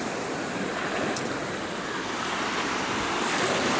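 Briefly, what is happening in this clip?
Sea waves washing up a sandy beach and drawing back, with wind.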